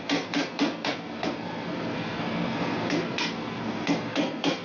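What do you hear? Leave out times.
Hammer striking a flathead screwdriver used as a drift to knock the rear CV shaft loose on a Yamaha Grizzly 700 ATV.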